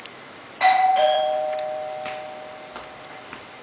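Doorbell chime ringing 'ding-dong': a higher note about a second in, then a lower note just after, both ringing on and fading over about two seconds.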